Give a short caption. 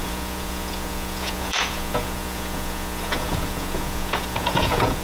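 A few sharp knocks on a workbench.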